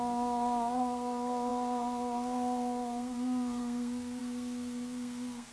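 A woman's voice chanting a long Om: one sustained note that slides up briefly at the start, then holds steady for nearly six seconds before stopping.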